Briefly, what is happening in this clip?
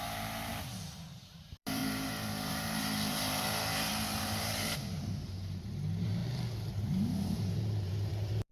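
Off-road mud buggy's engine revved hard again and again.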